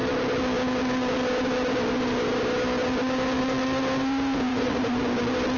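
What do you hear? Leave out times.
Honda S2000's four-cylinder engine running hard at high revs, around 7,500 rpm, heard from inside the cabin. Its pitch climbs slowly.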